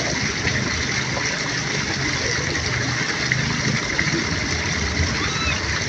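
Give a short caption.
Steady rushing noise of running water, with faint distant voices.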